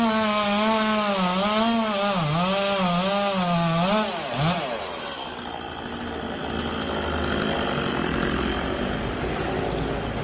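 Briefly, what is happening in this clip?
Chainsaw cutting into a palm trunk.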